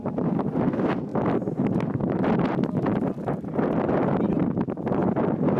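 Wind blowing hard across the phone's microphone: a loud, unbroken rumble with frequent crackles.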